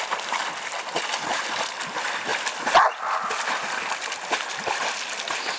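River water running steadily, with a dog barking once about two and a half seconds in.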